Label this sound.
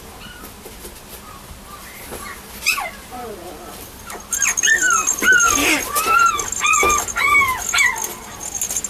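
dog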